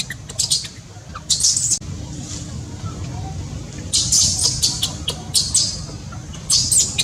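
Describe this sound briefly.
Baby macaque giving high-pitched, squeaky cries in quick repeated bursts, the crying of an upset infant.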